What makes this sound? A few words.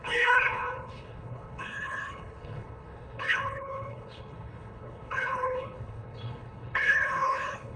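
cat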